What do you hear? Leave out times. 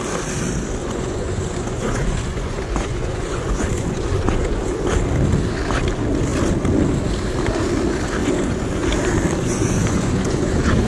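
Ice skate blades scraping and gliding over natural lake ice in repeated strokes, with wind noise on the microphone.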